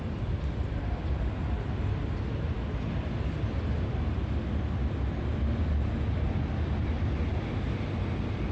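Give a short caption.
Steady low outdoor rumble that grows slightly louder, with no distinct calls or knocks in it.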